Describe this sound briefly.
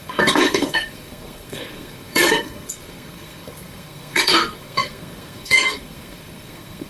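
Metal spoon and fork clinking against plates and a glass bowl while eating.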